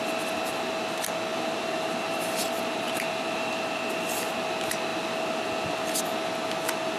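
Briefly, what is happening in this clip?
Trading cards being handled and set down on a table: scattered light clicks as cards are placed.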